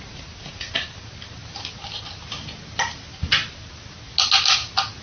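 Small screws and standoffs clicking and tapping against an acrylic plate as they are fitted by hand: scattered faint clicks, the loudest a quick cluster of three or four about four seconds in.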